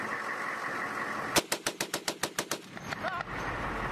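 A single burst of about ten rounds from a Humvee-mounted M240B 7.62 mm belt-fed machine gun, starting about one and a half seconds in and lasting about a second, over a steady background hiss.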